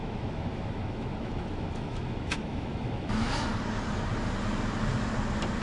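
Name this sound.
wind, drone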